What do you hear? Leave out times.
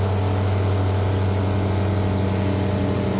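Airboat's engine and large air propeller running steadily under way: a loud, even drone with a deep hum that holds its pitch throughout.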